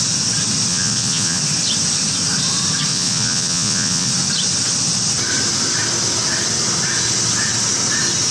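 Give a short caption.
Outdoor summer ambience: insects droning steadily at a high pitch, with a few short bird chirps.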